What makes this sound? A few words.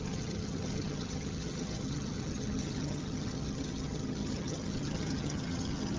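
aircraft engine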